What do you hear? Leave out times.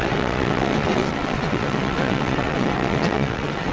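JNR 165 series electric multiple unit running at speed, heard from inside the motor car KuMoHa 165-65: a steady rumble with a faint motor hum and occasional rail-joint clacks.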